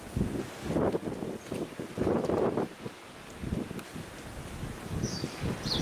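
Wind buffeting the microphone outdoors in irregular gusts, loudest about two seconds in.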